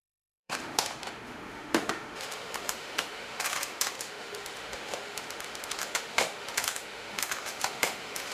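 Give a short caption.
Makeup brushes being dropped and set one by one into an organizer, making many light, irregular clicks and taps over a faint steady hiss.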